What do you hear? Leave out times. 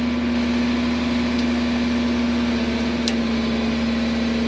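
Bulldozer diesel engine running steadily under load with a strong constant drone, heard from inside the cab, while it pulls a tile plow through the ground.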